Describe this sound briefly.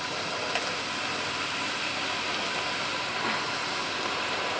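Onion pakoda batter sizzling in hot groundnut oil in a kadai as handfuls are dropped in, the oil foaming up around them. The steady sizzle grows louder as more batter goes in.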